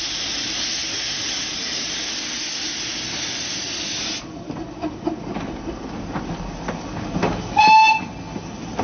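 Small replica 0-4-0 tank steam locomotive hissing steam loudly and steadily; the hiss cuts off suddenly partway through. A short toot of its steam whistle comes about seven and a half seconds in, with light knocks as the engine pulls away.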